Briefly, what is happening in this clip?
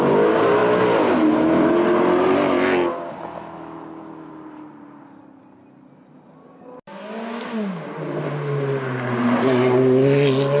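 Ferrari and Maserati sports-car engines revving hard, pitch rising and falling repeatedly, while the cars are spun and drifted on asphalt, with tyre squeal. It comes in three separate runs.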